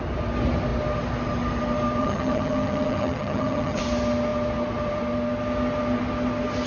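Hybrid transit bus running with a steady whine over a rumble. Two short hisses of air come about halfway through and near the end, and a short high beep sounds near the end.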